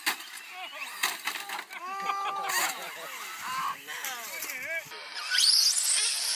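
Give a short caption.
Voices and scattered knocks and clatter from small RC cars crashing.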